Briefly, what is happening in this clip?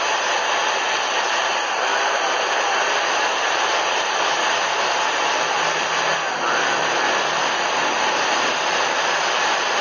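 Corded electric drill running steadily, spinning a motorcycle valve against its seat in the cylinder head to lap it with grinding paste.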